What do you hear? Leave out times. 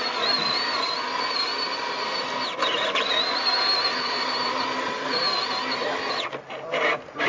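Radio-controlled scale trail truck's electric motor and gears whining as it churns through mud, the pitch wavering with the throttle.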